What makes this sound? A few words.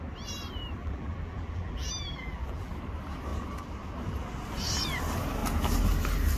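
cat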